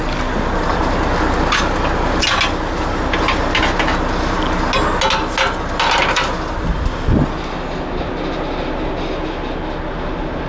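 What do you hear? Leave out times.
Steady idle of the car-transporter truck's diesel engine.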